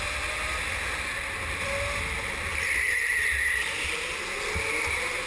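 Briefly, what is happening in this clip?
Go-karts running on a track, heard from onboard: a steady rush of wind and tyre noise with the whine of kart motors rising and falling.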